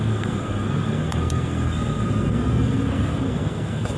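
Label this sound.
vehicle engine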